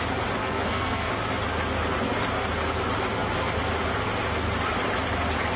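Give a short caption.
Rotary drilling rig running: a steady engine-and-hydraulics drone with a strong low hum, unbroken throughout, while the kelly bar works in the drive head.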